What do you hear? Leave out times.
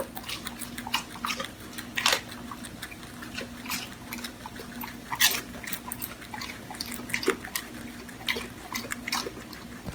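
Guinea pigs and a dog munching leafy greens: quick, irregular crisp crunches and nibbles, over a faint steady hum.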